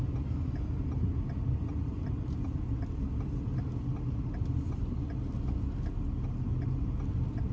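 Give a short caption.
Towing pickup truck's engine running with a steady low rumble, a faint click or two over it.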